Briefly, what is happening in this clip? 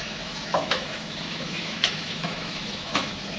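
Scattered knocks and clicks of someone climbing down a wooden step stool.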